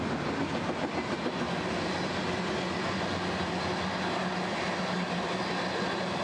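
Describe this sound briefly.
Freight cars of a BNSF manifest train (auto-racks, gondolas and tank cars) rolling past close by. The steel wheels clack over the rail in a steady, loud rumble and rattle that does not let up.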